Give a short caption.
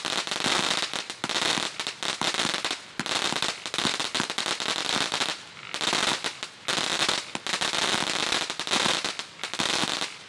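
Ginger Strike, a 100-shot consumer firework cake, firing. Its shots and small bursts go off in a dense, rapid string of pops and crackles, broken by a few brief lulls.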